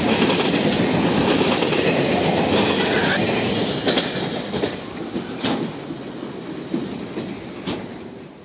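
Freight train cars rolling past, their steel wheels clattering over the rail joints. The noise dies away over the second half, with a few sharp clanks as the train moves off.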